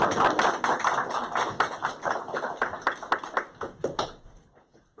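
Applause from a small group of people, dense at first, then thinning out and stopping about four seconds in.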